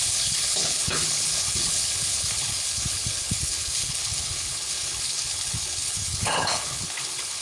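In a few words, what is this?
frying food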